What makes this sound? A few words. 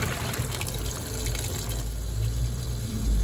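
washing machine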